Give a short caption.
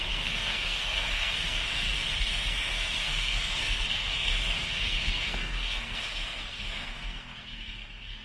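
Motorcycle riding on the road: steady wind and road noise with the engine running underneath.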